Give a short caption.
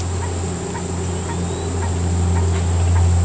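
Insects droning steadily at a high pitch.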